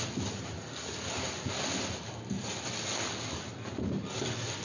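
Clear plastic wrapping crinkling and rustling as a hard plastic case is handled and unwrapped, with one sharp knock about four seconds in.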